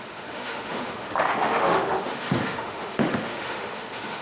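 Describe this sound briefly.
Ten-pin bowling balls striking pins.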